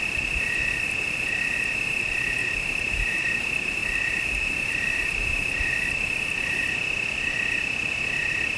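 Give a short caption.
Crickets chirping: one steady continuous high trill.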